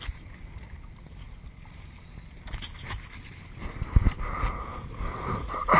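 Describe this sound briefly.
Sea water sloshing and slapping against a surfboard, heard through a GoPro camera mounted on the board.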